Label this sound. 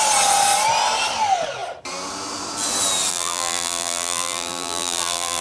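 miter saw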